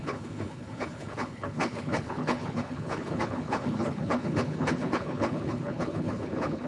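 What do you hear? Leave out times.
Steam engine working a winch: a steady rush of steam.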